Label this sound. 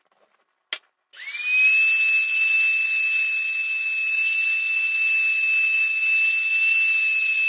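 rotary tool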